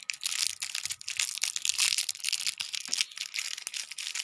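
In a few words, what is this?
plastic wrapping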